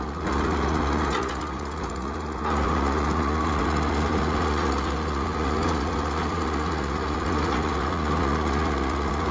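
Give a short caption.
Caterpillar E120B hydraulic excavator's diesel engine running steadily under digging load.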